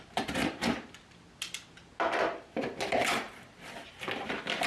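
Cardboard shipping box being cut and torn open, its flaps pulled back: a series of short scraping, rustling bursts of cardboard, louder from about two seconds in.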